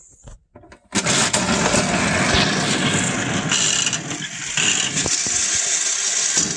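Toy slot-machine coin bank working after its lever is pulled: a few light clicks, then a loud, steady whirring rattle of the spinning reels lasting about six seconds before it stops.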